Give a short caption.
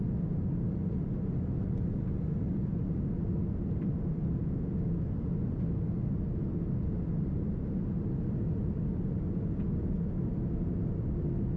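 Steady, unchanging low drone inside the cabin of a Boeing 787-9 airliner: jet engine and air noise with a faint steady hum.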